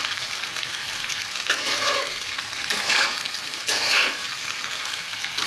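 Sliced spiny gourd frying in hot oil in a metal kadai, stirred with a steel spatula: a steady sizzle with about five scraping stirring strokes.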